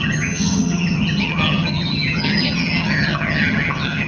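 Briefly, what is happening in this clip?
Many caged white-rumped shamas (murai batu) singing against one another at once, a dense unbroken tangle of rapid whistles, squawks and chattering phrases. A steady low hum runs underneath.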